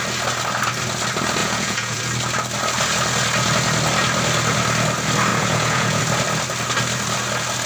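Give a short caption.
Drum wood chipper and its chip conveyor running steadily: a low machine hum under a constant rushing noise, with occasional faint knocks as wood goes through.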